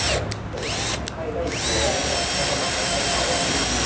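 Cordless drill turning a thread tap into the centre hole of an aluminium extrusion profile. The motor starts and stops in short bursts in the first two seconds, each start a rising whine, then runs steadily.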